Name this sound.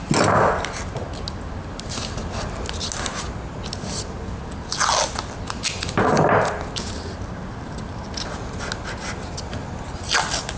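tin snips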